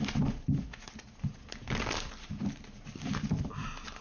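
A tarot deck shuffled by hand: cards rustling and slapping against each other in uneven spurts, with a few soft knocks.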